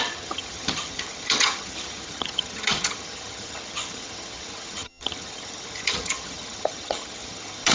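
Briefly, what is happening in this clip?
Scattered sharp clicks and taps, about a dozen in all, from hands on old computer hardware, starting with the press of a CRT monitor's front-panel button.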